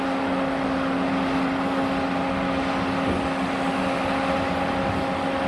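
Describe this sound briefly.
Liebherr R980 SME front shovel's diesel engine and hydraulics running steadily under load as it dumps overburden into a mining dump truck, swings back and digs.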